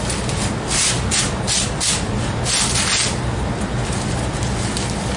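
Hands brushing and rubbing at the neck of a barber cape during a home haircut. There is a quick run of about six rustling strokes in the first half, over a steady low hum.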